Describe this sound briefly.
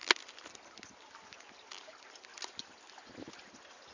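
Water lapping and trickling against a small sailboat's hull as it moves.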